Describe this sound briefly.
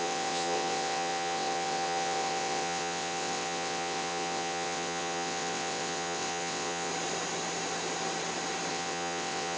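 2005 Mazak Nexus QTN250MSY CNC lathe running under power: a steady whirring hum with a steady whine.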